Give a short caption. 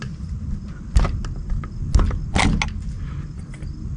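Distributor cap on a 1947 Case VAC tractor's engine being pried off with a screwdriver: a few sharp clicks as the cap's spring clips snap loose.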